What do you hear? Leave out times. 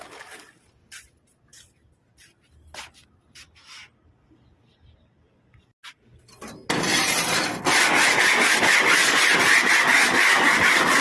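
Rapid scraping and rubbing on the sheet-metal panel of an air-conditioner unit while its insulation is being replaced.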